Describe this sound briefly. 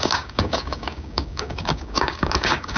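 Origami paper crinkling and rustling as it is folded and creased by hand: an irregular run of short crackles and swishes.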